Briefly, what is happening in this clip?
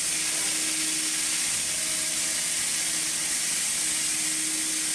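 Hightex S700 hot air welding machine blowing a steady hiss of hot air from its welding nozzle, with a faint low hum that comes and goes in short, regular pulses.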